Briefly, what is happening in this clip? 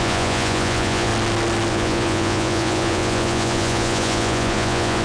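Hovercraft engine and propeller running hard at cruising speed on a test run after a reduction-gearbox repair: a very loud, steady hum over a dense rushing noise.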